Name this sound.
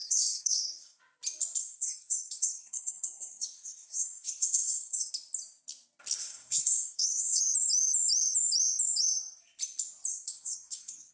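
songbird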